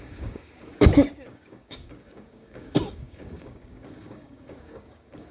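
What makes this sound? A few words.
bump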